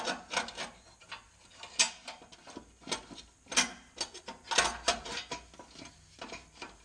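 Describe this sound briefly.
Irregular clicks and knocks of a parking/turn-signal light and its bracket being fitted back in place by hand behind a car's front bumper.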